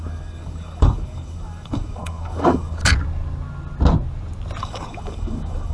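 Several sharp knocks and thumps on a fishing boat's deck and side as a large blue catfish is handled and lowered over the side, the loudest about two and a half seconds in, over a steady low rumble.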